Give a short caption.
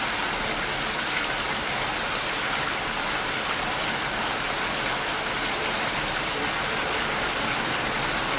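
Rain falling steadily, an even hiss that neither builds nor fades.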